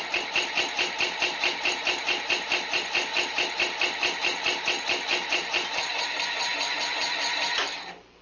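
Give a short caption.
Inertial propulsion engine, a modified Dean drive, running with its shifters engaged.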